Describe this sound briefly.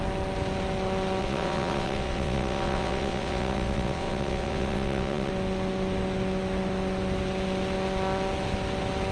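Onboard sound of an Alpha 1500 model aeroplane's motor and propeller running at a steady high drone.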